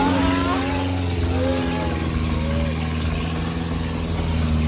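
Truck engine running steadily as the truck drives, heard from its open metal cargo bed.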